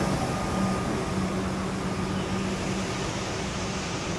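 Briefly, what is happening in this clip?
Comeng electric suburban train running past along the platform: a steady electrical hum under wheel and rail noise.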